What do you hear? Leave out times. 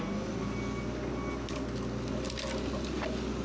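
Compact loader engine running, its low hum shifting as the throttle changes, with the reversing alarm beeping in several stretches as the machine backs up. A few sharp snaps and scrapes from branches are heard over it.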